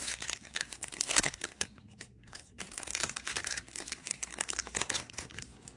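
A 2021 Topps Chrome trading-card pack's foil wrapper being torn open and crinkled by hand, in a run of sharp crackles that dies down near the end.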